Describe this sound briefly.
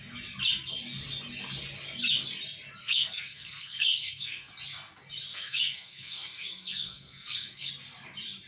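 Budgerigars chattering in a cage: a fast, continuous stream of high chirps, warbles and squawks.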